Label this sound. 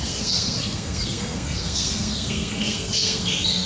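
outdoor ambience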